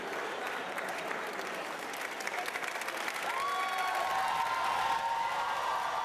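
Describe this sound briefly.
Audience applauding steadily and at length.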